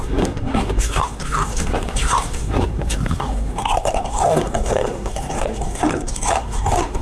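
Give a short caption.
Hard ice cubes bitten and chewed, a dense unbroken run of sharp crunches and cracking.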